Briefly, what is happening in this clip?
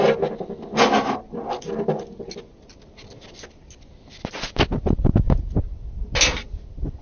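Printer parts being handled and fitted by hand.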